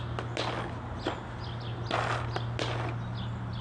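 Plastic lid of a Bunker Kings CTRL paintball hopper being pried open and snapped shut, giving sharp clicks: a close pair about half a second in, then two more around the middle.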